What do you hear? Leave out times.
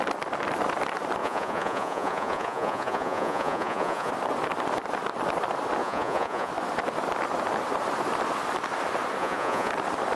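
Steady rushing noise of a vehicle moving through city streets, with road and wind noise on the camera's microphone.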